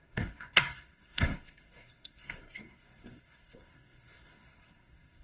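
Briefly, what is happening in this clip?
Wooden spoon stirring a thick mince-and-vegetable sauce in a large pan: irregular wet clicks and knocks of the spoon against the pan and food, with quiet gaps between them.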